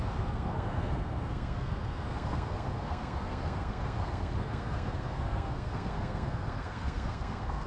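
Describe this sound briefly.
Airflow buffeting the microphone of a paraglider pilot's harness camera in flight.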